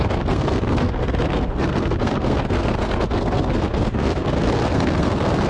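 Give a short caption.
Steady wind rush buffeting the microphone, over the low road rumble of a Honda Gold Wing touring motorcycle cruising at motorway speed.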